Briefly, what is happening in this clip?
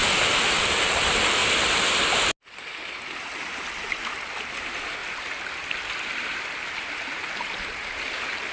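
Flooded river rushing loudly in full spate.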